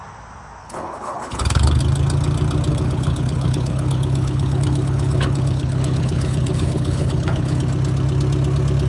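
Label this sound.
tractor engine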